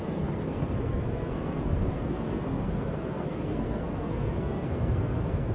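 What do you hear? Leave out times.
Steady rush of the New River's current flowing around the wading angler, mixed with wind buffeting the microphone.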